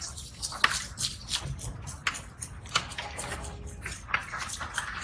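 Irregular sharp clicks and knocks from knife work on a big rohu fish at a wooden chopping block: the blade and the fish's scales tapping and scraping against the block.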